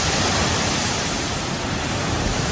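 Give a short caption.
Heavy storm surf breaking and washing over shoreline rocks.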